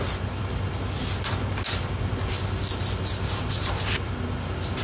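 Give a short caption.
Hands rubbing and pressing strips of tape and photo prints flat against a plaster wall: a dry scraping and rustling that comes and goes, with a few sharp taps of fingers on paper.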